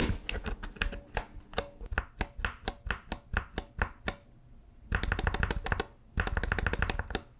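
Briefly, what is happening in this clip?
YUNZII Milk linear mechanical keyboard switches, lubed from the factory, being pressed and released over and over, giving a steady run of short clacks.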